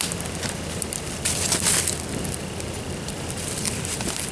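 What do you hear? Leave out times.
Small campfire of dry sticks and palm fronds crackling, with scattered sharp pops and a few short bursts of rustling dry brush.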